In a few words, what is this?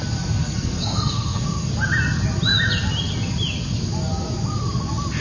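bird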